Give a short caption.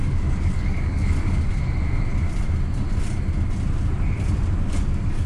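Electric Stadtbahn tram-train running on open track: a steady low rumble of wheels and motors.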